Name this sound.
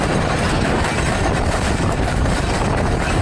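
train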